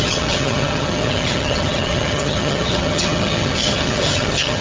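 A spoon stirring mashed avocado in a bowl, with a few light, scattered clicks of the spoon against the bowl, over a steady faint hum.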